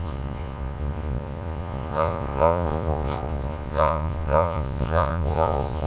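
A dog yipping and whining excitedly in a quick series of short calls, starting about two seconds in, over a steady low rumble.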